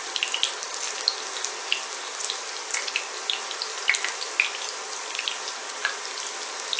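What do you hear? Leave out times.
Breaded chicken nuggets shallow-frying in vegetable oil in a ceramic pan.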